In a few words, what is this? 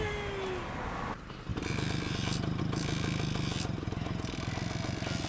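moped engine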